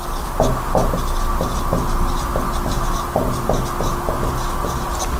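Whiteboard marker writing on a whiteboard: a faint, uneven run of short strokes and taps of the tip as words are written.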